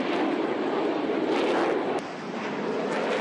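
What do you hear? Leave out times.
Jet engine noise from a formation of Republic of Korea Air Force Black Eagles KAI T-50B jets flying overhead, each powered by a single turbofan.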